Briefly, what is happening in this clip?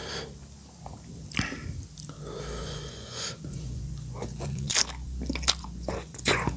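Close-miked eating sounds of soupy instant noodles: chewing and slurping, with many sharp wet mouth clicks and smacks in quick, irregular succession.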